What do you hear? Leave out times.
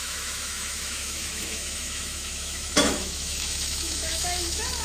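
Hot tempering oil (tadka) with garlic, chilli and cumin hitting cooked masoor dal in an aluminium pressure-cooker pot.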